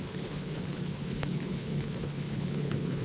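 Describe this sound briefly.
Piston aircraft engines droning steadily overhead, slowly growing louder, on an old film soundtrack with a faint hiss.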